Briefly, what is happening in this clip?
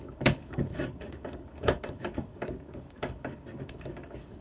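A screwdriver working tight screws in the sheet-metal chassis of a cassette deck: irregular small clicks and metallic taps.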